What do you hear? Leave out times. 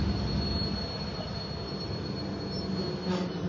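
Electric multiple-unit passenger train approaching along the track and pulling in to a stop, its running noise growing louder as it nears.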